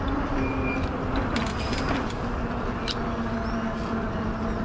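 E-bike in motion: wind noise on the microphone over a steady low motor hum, with a few light clicks and rattles, mostly around one and a half to two and a half seconds in.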